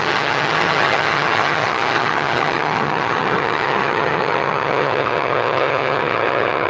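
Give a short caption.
Boeing 787 Dreamliner's twin turbofan engines running on a landing.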